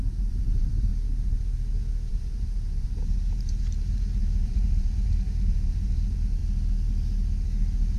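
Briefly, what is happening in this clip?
The 2003 GMC Sierra 2500HD's 6.0-litre gasoline V8 idling steadily, a low even rumble heard close to the truck.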